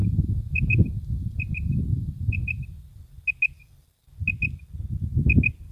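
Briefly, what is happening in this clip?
Quail calls.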